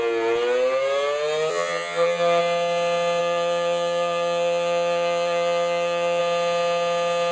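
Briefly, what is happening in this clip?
Federal Signal SD-10 electromechanical outdoor warning siren sounding during a tornado drill test.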